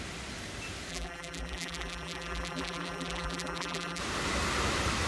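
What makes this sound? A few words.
wind and rain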